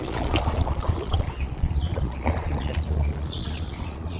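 Water sounds of a kayak being paddled: light paddle splashes and drips against the hull, over a steady low rumble.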